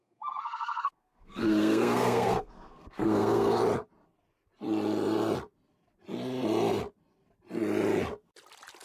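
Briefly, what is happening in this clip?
A run of animal calls.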